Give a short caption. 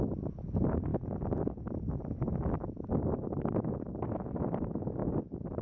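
Wind buffeting the microphone in irregular, rumbling gusts.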